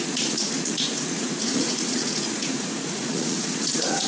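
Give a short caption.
A Dovo Best Quality 6/8 straight razor scraping stubble off a lathered neck in short, crackly strokes over a steady low hiss.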